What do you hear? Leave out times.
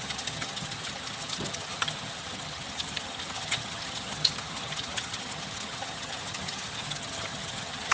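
Soft tofu and zucchini pancake batter frying in oil in a pan: a steady sizzle full of small crackles.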